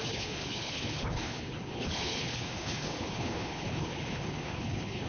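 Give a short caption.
Semi-automatic PET bottle blow-moulding machine working: a steady hiss of compressed air.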